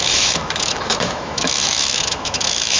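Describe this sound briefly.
BMX bike rolling on concrete, its rear hub's freewheel ratcheting as it coasts.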